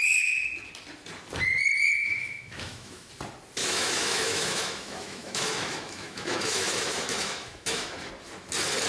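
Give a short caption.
Two short, high whistle blasts.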